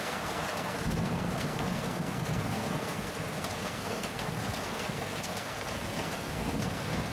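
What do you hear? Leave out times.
Heavy downpour hissing steadily in a thunderstorm.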